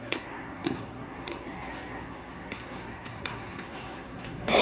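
Fingers gathering and mixing rice and curry on a stainless steel plate, with scattered soft clicks and scrapes against the metal. A short, loud noisy burst comes near the end.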